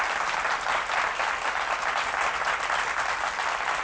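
Studio audience applauding steadily: many people clapping at once.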